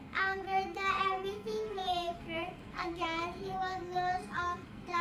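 A young girl singing alone in a high, clear voice, holding a series of sustained notes in short phrases.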